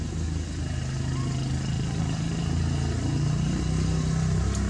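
A small engine running, getting gradually louder.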